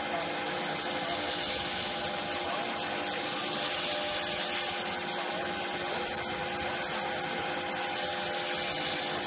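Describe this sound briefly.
Remax-1340 two-spindle CNC router running with a steady whine while its bits cut through sheet stock.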